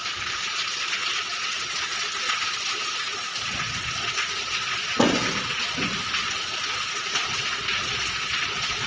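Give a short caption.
Rain falling steadily on a wet tiled courtyard and tree leaves, an even hiss, with runoff pouring down off the top of a wall.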